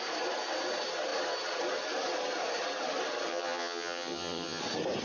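Electric belt sander with a coarse-grit belt running steadily against painted metal, a steady motor whine under the grinding of the belt. The sound swells briefly about four and a half seconds in.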